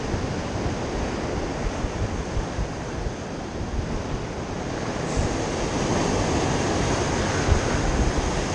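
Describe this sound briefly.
Surf breaking and washing against a rocky lava shoreline, with wind rumbling on the microphone.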